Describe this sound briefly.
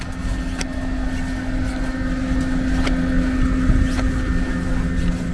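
Suburban electric train running, heard from inside the carriage.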